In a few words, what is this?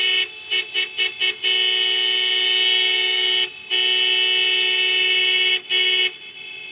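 car horn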